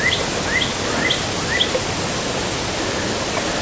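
A small bird giving four short rising chirps, about two a second, that stop about two seconds in, over faint steady outdoor background noise.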